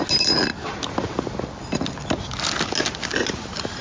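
Hand snips biting into a hard plastic hose near its aluminium ferrule: a loud, sharp crunching snap near the start, then scattered smaller crunches and clicks as the jaws are worked on the plastic.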